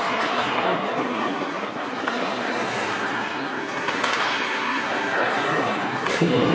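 Ice hockey play: a steady scraping hiss of skate blades on the ice, broken by a few sharp knocks from the puck and sticks hitting the boards and each other.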